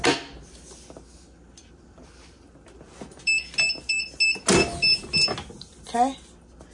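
Clamshell heat press pre-pressing a cotton T-shirt: two clunks as the press is shut, then its timer beeping in a quick run of high beeps, about four a second, when the press time is up. A loud clunk partway through the beeping as the press is opened.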